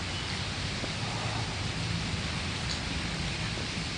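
Steady splashing hiss of thin water jets from the pool wall falling into a swimming pool, over a low steady hum.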